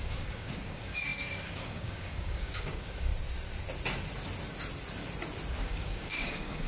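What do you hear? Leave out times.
Single-clamp perfect binding machine running with a steady mechanical rumble, broken by three short hissing bursts and several sharp clicks.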